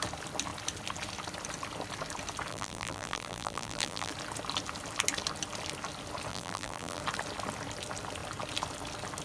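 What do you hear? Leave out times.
Tuna-head broth boiling in a large stainless steel pot: a steady bubbling with scattered small pops, and now and then a sharp tick.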